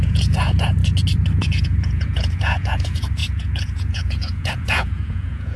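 A deep, steady drone that slowly fades out, with whispering and small clicking mouth sounds scattered over it.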